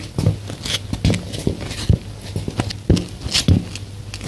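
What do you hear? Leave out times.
Irregular crunching, scraping and sharp clicks from a white leather Nike Air Force 1 Mid sneaker shifting and pressing right beside the microphone on a tiled floor, with a faint steady low hum underneath.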